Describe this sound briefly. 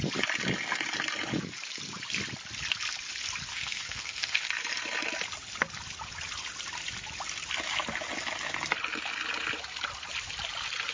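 Water running steadily from a hose, pouring into a steel bowl of water and splashing over hands and small fish as they are rinsed under the stream.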